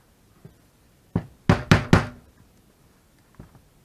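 Rubber mallet striking a leather hole punch to punch stitching holes in leather: one knock, then three loud knocks in quick succession about two seconds in, with a faint tap near the end.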